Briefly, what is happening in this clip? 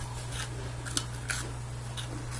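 Short, crisp crunches at uneven intervals as Cheezels, a crunchy cheese-flavoured corn snack, are bitten and chewed.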